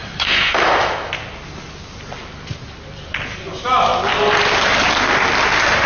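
Snooker cue tip striking the cue ball, then a sharper click as the cue ball hits the pack of reds, followed by a few fainter ball clicks. About three and a half seconds in, the arena audience starts murmuring and applauding a red that went in, though not the way the shot was played.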